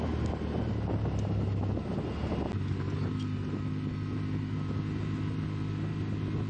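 Side-by-side UTV engine running steadily under way on a gravel road, with rattling and crunching over the gravel, heard from inside the open cab. About three seconds in the engine note shifts and the rough rattle eases.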